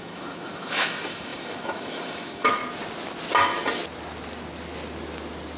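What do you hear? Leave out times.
A few soft metal knocks and scrapes as a greased roller camshaft is slid through the cam bearings of a Holden 304 V8 block.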